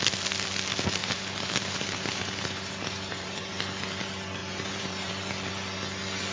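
Noise of an old optical film soundtrack: a steady hiss and low hum with scattered crackles and clicks, and no other sound.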